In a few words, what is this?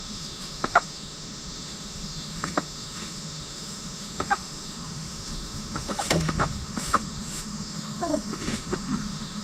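chicken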